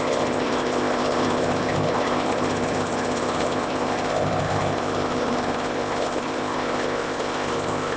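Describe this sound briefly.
Single-cylinder piston engine, heated externally, running with a fast, even beat over the steady hiss of the heaters warming its tube.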